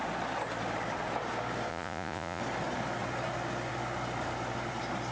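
Vintage tractor engine running steadily under load while pulling a weight-transfer sled, with a constant, unchanging pitch.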